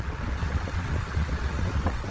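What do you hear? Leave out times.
Strong wind buffeting the microphone.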